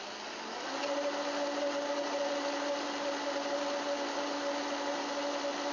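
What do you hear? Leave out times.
High-powered countertop blender pureeing soaked cashews and dates with water.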